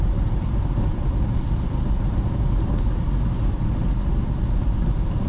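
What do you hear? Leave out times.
Steady road noise inside a car's cabin at highway speed on wet pavement: a low, even rumble of tyres and engine.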